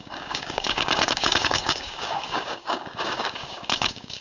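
Paintball markers firing rapid strings of shots: a dense run of sharp pops for about a second and a half, scattered pops after it, and a second short burst near the end.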